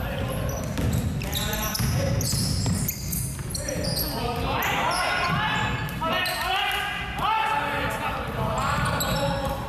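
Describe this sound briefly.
Indoor basketball game on a hardwood court: a basketball bouncing and players' voices calling out, echoing in a large hall.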